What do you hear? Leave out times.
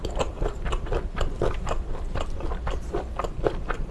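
Close-miked eating of a thick gimbap filled with pork belly, lettuce and a whole cheongyang chili, along with kimchi: continual crunching, chewing and wet mouth clicks.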